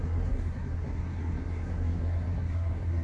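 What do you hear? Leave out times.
Steady interior noise of an Alexander Dennis Enviro400 MMC diesel double-decker bus on the move: a constant low engine drone mixed with road and tyre noise, heard inside the passenger saloon.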